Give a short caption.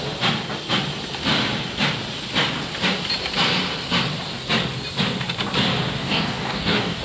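Small narrow-gauge sugar-mill steam locomotive hissing steadily as it stands.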